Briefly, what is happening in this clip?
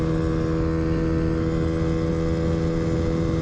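Honda Fan 125's single-cylinder four-stroke engine, fitted with a Fortuna exhaust, running steadily at high revs under full throttle while the bike is ridden. The pitch holds steady throughout.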